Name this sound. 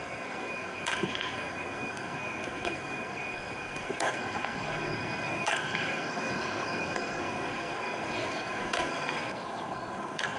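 softball glove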